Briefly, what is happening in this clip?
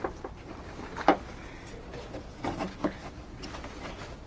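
Scattered light clicks and knocks of parts and tools being handled while car trim is put back together.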